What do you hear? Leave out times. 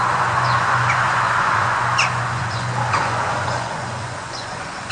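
Wild birds calling.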